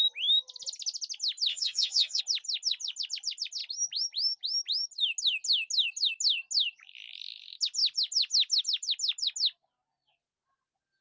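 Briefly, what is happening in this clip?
Domestic canary singing in rapid high trills.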